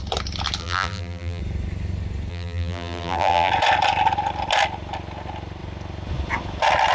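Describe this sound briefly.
Pop-it fidget toys crushed under a car tyre: rapid, irregular sharp pops and cracks, with a low hum underneath.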